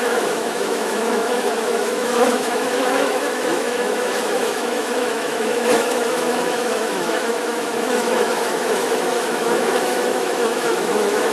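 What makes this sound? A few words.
bee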